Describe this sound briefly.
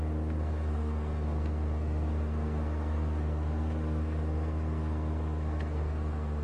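John Deere Gator utility vehicle's engine running at a steady low speed, heard from inside its cab, a loud, even drone as it tows a magnet sweeper slowly across the pasture.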